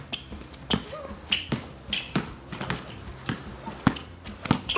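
Basketball being dribbled on a hard court, bouncing about twice a second.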